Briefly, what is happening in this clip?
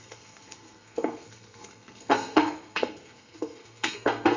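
A spatula scraping and stirring thick ground chickpea-coconut paste in a pan, in irregular strokes against the pan.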